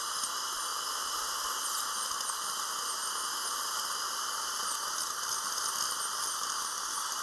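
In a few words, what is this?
dental drill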